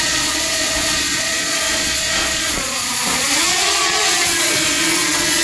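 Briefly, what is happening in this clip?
Small quadcopter drone's propellers whirring as it descends, a steady whine that dips in pitch and climbs back a few times as the motors change speed.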